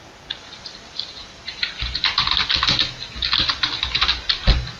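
Typing on a computer keyboard: a quick run of key clicks, sparse at first and dense in the second half, with one heavier click near the end.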